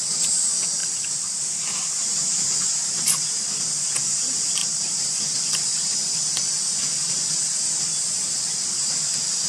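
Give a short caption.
Steady high-pitched drone of an insect chorus.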